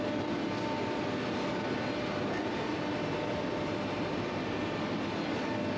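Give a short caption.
Steady hum and rush of a large warehouse store's room noise and ventilation.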